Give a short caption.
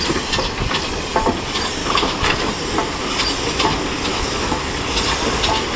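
BR Standard Class 9F 2-10-0 steam locomotive passing slowly at close range, with steam hissing and a run of clicks and clanks from its wheels and motion on the rails. It grows a little louder as it draws near.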